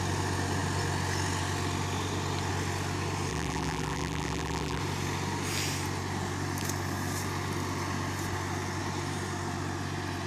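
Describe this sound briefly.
Ford tractor's diesel engine running steadily under load as it pulls an implement through a flooded field, slowly growing fainter as it moves away.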